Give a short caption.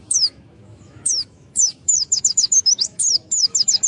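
A white-eye (pleci) singing.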